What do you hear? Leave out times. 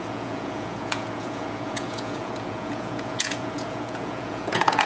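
Scattered sharp clicks and small snaps as the plastic handle scale of a Victorinox Deluxe Tinker Swiss Army knife is pried off with a thin tool.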